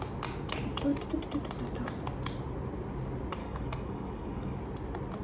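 Fingertips patting and tapping the skin of the face while applying skincare, a run of light, quick, irregular taps over a steady low room hum.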